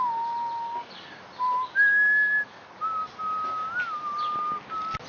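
A person whistling a slow tune: long held notes with small slides between them and short pauses. The whistling stops about four and a half seconds in, followed by a single sharp click.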